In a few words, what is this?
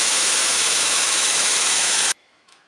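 belt grinder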